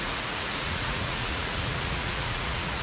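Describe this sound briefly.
Steady rain falling, with thunder rumbling under it.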